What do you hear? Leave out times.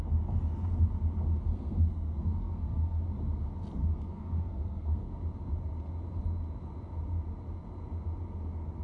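Steady low rumble of a car driving, heard from inside the cabin.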